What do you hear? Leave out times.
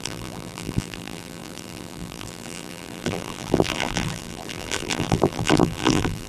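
A hooked fish thrashing and splashing at the surface beside a kayak as it is hauled in by the leader, with knocks on the hull.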